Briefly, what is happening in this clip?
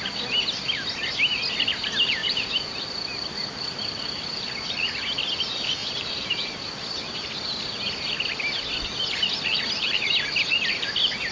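Summer meadow ambience: many small birds chirping and twittering over a steady, high-pitched insect trill.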